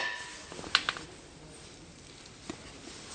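A hammer strikes a block of wood laid across a grease seal, driving the seal into a trailer disc-brake hub and rotor: one sharp blow with a brief metallic ring, then a few light clicks about half a second in. The seal is being tapped down until it sits flush.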